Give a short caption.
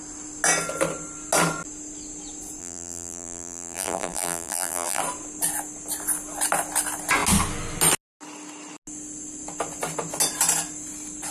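Stainless steel kitchen utensils clinking and knocking.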